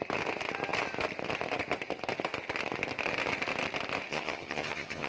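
A string of firecrackers going off on the road in a rapid, unbroken run of sharp bangs.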